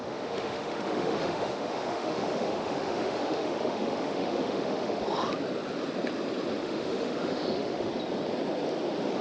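Fast river current rushing steadily, an even wash of water noise with no let-up.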